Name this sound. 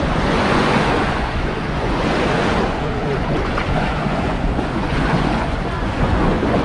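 waves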